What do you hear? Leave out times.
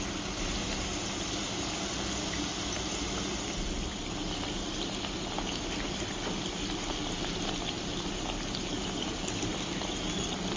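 Cartellate and almond panzerottini deep-frying in seed oil in a pan: the oil bubbles and sizzles steadily with fine crackles around the dough.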